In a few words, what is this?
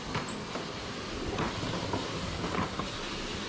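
plastic bottles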